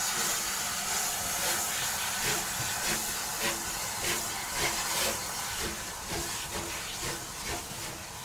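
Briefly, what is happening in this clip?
Sound of a steam train laid over the slideshow: hissing steam with a rhythmic beat of chuffs and rail clicks.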